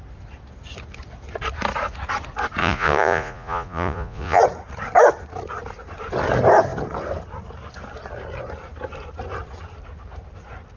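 Rottweilers playing rough: a flurry of short, loud barks and play noises between about two and seven seconds in, then quieter panting.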